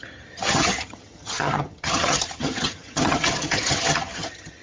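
Cardboard packing being handled and pulled out of a box, rustling and crinkling in irregular bursts, with a sharp click just after the start.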